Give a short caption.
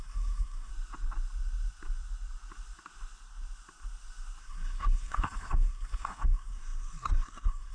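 Skis scraping and hissing over snow in irregular bursts, over a steady low rumble of wind on the microphone.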